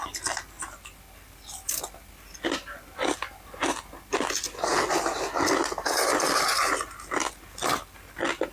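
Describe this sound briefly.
Close-miked crunching and chewing of shaved ice topped with passion fruit: many sharp crunches in irregular runs.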